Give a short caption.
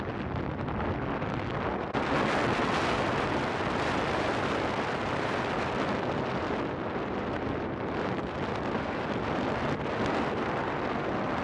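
Wind buffeting the microphone of a camera on a moving motorcycle, a steady rush over the low hum of the bike's engine running.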